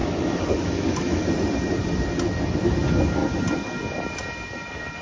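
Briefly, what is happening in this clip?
Loaded cement hopper wagons and a diesel-electric locomotive rolling past close by over a level crossing, wheels rumbling and clattering with a couple of sharp clanks.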